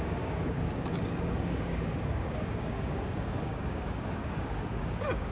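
Steady road traffic noise from passing cars, mostly a low rumble.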